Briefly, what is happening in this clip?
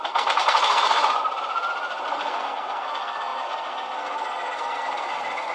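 Class 20 diesel locomotive sound file played through a model locomotive's DCC sound decoder speaker: a few clicks.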